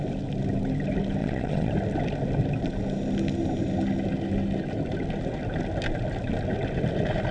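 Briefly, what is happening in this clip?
Boat engine heard underwater as a steady low drone, its pitch shifting a few times.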